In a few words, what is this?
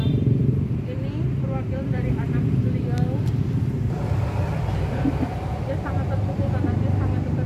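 vehicle engine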